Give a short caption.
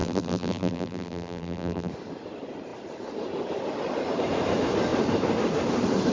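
Freight cars (boxcars, covered hoppers and tank cars) rolling past on steel wheels: a steady rumble with clickety-clack from the wheels on the rails. It swells and eases as the cars go by.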